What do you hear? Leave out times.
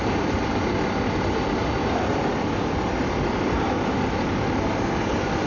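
Steady running noise from the engine bay of a 2020 Ford Kuga plug-in hybrid with its 2.5-litre petrol engine running: an even, fan-like rush with a faint steady whine over it.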